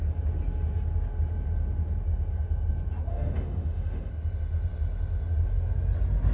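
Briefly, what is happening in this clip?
CSX diesel locomotive running on a yard switching job, with a steady low rumble.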